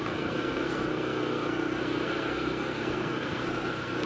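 Honda ADV 160 scooter's single-cylinder engine running steadily at cruising speed, heard on board, with a steady rush of road noise.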